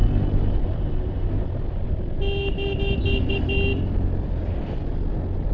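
Motorcycle engine running steadily at riding speed, with road noise. About two seconds in, a vehicle horn gives about six quick short toots.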